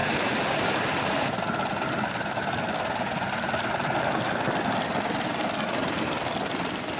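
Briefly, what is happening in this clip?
Aster Gauge 1 live-steam model of a GWR pannier tank locomotive running with its coaches: steam exhaust and wheels running on the track make a steady mechanical rattle.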